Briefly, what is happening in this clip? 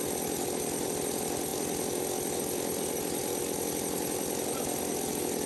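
Old McCulloch two-stroke chainsaw engine on a motorized bicycle running steadily, holding an even speed without revving up or down.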